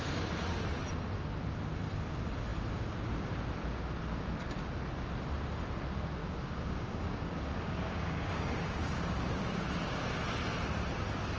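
Steady city road traffic noise: passing cars and trucks blending into one constant din.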